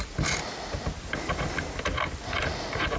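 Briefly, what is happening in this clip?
Light metal clicks and clinks from a wrench and the lock plate compressor tool as it is unscrewed from the steering column shaft.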